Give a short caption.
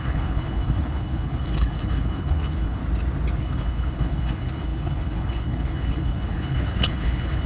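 Steady low vehicle rumble heard inside a parked car's cabin, with a few faint crisp clicks of someone eating crunchy fried chicken tenders.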